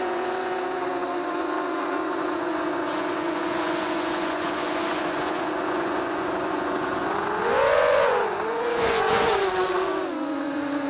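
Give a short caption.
FPV drone's electric motors and propellers whining, heard from the onboard camera, the pitch rising and falling with the throttle.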